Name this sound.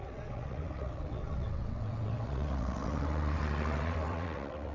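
bus engine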